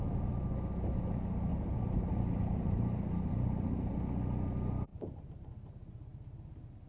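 Small boat's outboard motor running steadily under way. It cuts off abruptly about four and a half seconds in, leaving a much quieter motor sound with an even pulse.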